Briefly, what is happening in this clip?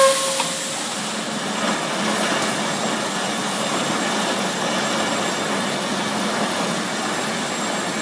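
Automatic pallet stretch-wrapping machine with film-welding unit running: a steady mechanical hum from its motors and conveyor, broken by sudden sharp hissing sounds.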